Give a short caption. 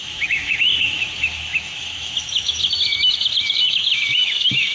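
Recorded nature ambience: many small birds chirping and trilling in quick short calls over a steady insect-like hiss.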